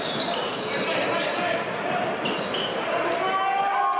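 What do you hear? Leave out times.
Basketball dribbling and bouncing on a hardwood gym floor during live play, with players' and spectators' voices echoing in the hall.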